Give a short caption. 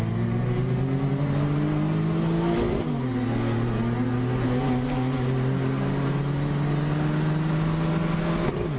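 Turbocharged Daihatsu Mira L500 race car's engine heard from inside the cabin, lapping at racing speed.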